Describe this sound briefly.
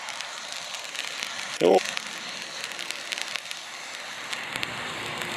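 Honda CR-V driving through muddy puddles on a dirt track, its engine running and tyres churning and splashing through mud and water.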